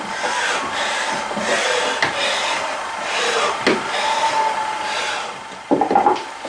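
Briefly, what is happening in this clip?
Metal shoulder plane taking shavings off the wooden toe seat of a coffin-shaped smoothing plane: repeated scraping strokes with a few sharp clicks.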